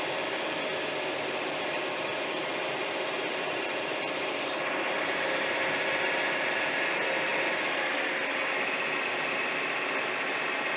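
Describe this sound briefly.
John Deere 6155R tractor's six-cylinder diesel and transmission working hard at about 1850 rpm, heard inside the cab, a steady drone with a gear whine on top.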